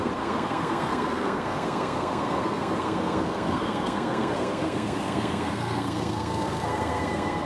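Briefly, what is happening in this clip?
Modern electric trams passing close by on street track, with the steady running noise of wheels on rail and drive equipment, and a faint whine.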